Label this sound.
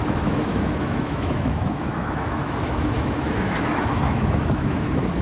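freight train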